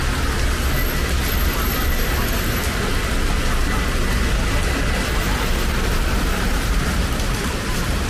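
Heavy rain falling steadily, with a constant low rumble underneath.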